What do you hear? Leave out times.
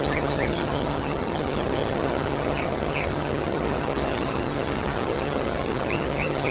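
Wind blowing through a barley field: a steady rushing with occasional low buffeting gusts on the microphone. Small birds chirp now and then over a faint, continuous high-pitched trill.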